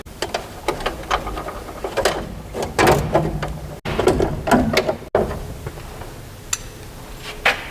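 Irregular clicks, knocks and short metallic scrapes of stiff copper wires being bent and pushed into the ground bar of a metal breaker panel, fitting the ground and neutral conductors.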